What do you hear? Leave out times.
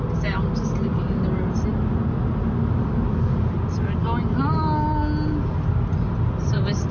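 Steady road and engine rumble inside a moving car's cabin.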